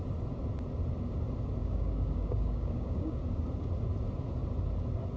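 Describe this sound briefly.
Off-road vehicle driving over a rough dirt trail, heard from the cab: a steady low rumble of engine and trail noise with a faint steady hum.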